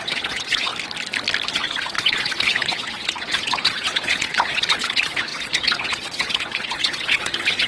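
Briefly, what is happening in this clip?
A thin stream of water pouring from a spout onto flat stones, splashing steadily and trickling off over the rock edge.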